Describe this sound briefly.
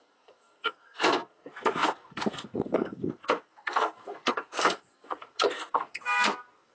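A hard, brittle plastic dash bezel being pried loose with a plastic trim removal tool: a run of clicks, snaps and rattles from the panel and its clips.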